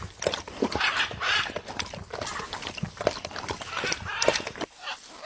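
Blue-and-yellow macaw's beak biting and tearing at a green coconut husk: irregular sharp cracks and clicks mixed with short scratchy crunching.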